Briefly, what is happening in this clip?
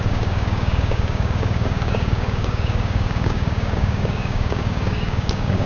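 Light rain falling in woodland: a steady patter with scattered drip clicks and a low steady rumble underneath.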